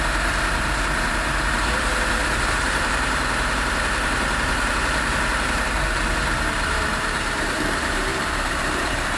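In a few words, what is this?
truck engine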